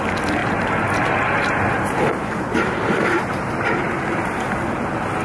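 Water pouring from a metal watering can's spout into a dibber hole in loose soil, watering in a newly planted leek, with a few brief soft knocks a couple of seconds in.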